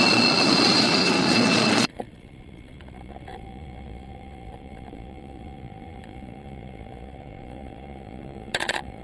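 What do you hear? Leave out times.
F-16 fighter jet engine rolling past on the runway after landing.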